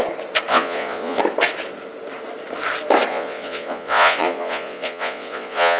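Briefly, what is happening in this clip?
Tennis ball hit back and forth on a clay court: a string of sharp pops from the ball leaving the racket strings and bouncing, with tennis shoes scuffing and sliding on the clay between shots.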